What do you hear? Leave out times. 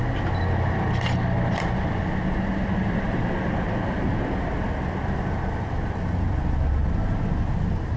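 Steady low rumble of room noise.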